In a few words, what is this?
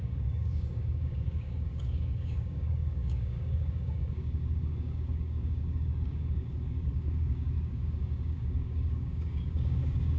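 paint applicator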